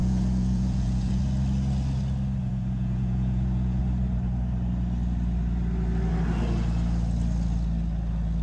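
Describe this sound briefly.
Tractor-trailer's diesel engine droning inside the cab as the truck climbs a mountain road. The engine note drops and rises a few times.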